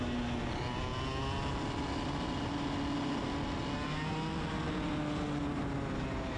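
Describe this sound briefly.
IAME KA100 100cc two-stroke kart engine revving up and down as the kart is driven.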